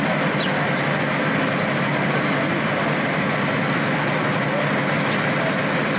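Steady running of a vehicle engine, an even mechanical rumble that does not change, with a few faint short high chirps on top.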